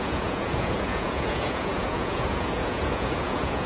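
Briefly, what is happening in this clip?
Heavy rain: a steady, loud hiss of a downpour, with water streaming and splashing off roof edges.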